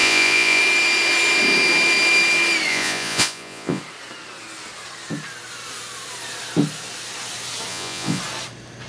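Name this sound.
vacuum cleaner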